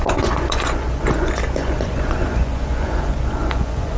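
Nearly quiet, with a few faint scattered clicks and crunches, most of them in the first two seconds and one more near the end.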